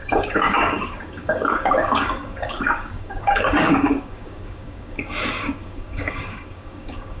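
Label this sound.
drinking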